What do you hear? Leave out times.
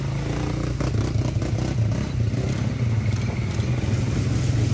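ATV engine running while riding, its level rising and falling a little.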